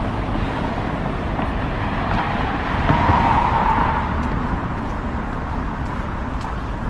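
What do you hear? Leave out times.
Street ambience of road traffic going by alongside, a steady rumble of cars.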